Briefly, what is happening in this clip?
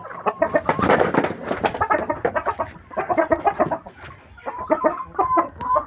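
Pama chickens clucking in a pen, a busy run of short calls.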